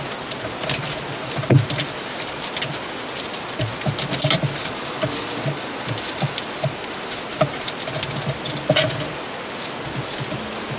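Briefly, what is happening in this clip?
Paper, cards and scrap pieces being handled, shuffled and laid down on a cutting mat: rapid, irregular light taps, clicks and rustles.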